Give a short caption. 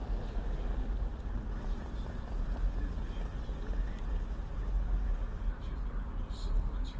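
Steady low rumble of engine and road noise heard from inside the cabin of a harness-racing starting-gate car as it drives along the track.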